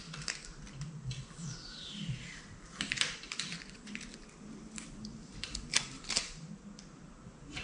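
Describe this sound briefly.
Thin masking-vinyl stencil being peeled by hand off a freshly lacquered bicycle frame.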